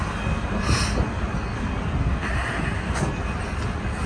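Steady low rumble of outdoor background noise with a few faint, scattered knocks.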